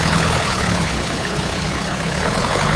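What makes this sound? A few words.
car engine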